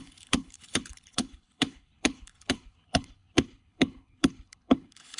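Hammer driving a long landscape-edging spike through the edging into loose soil: about fourteen evenly paced blows, roughly two a second.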